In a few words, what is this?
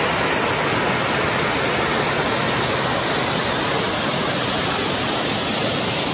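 waterfall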